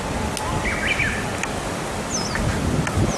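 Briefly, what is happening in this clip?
Outdoor background hiss with a few short, high bird chirps and several sharp clicks scattered through.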